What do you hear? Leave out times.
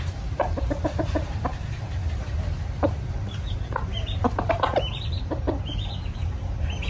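Gamecock roosters clucking.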